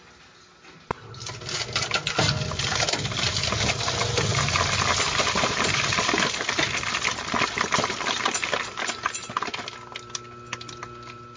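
KS-13120HDR hard-drive shredder running, then from about one and a half seconds in its rotary cutters crunch through a hard drive, a loud, dense clinking crackle of shattering glass platters and metal. The crackle thins out near the end, leaving the shredder motor running on.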